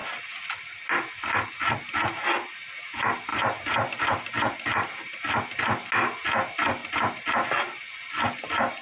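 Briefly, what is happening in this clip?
Kitchen knife slicing a green onion on a bamboo cutting board.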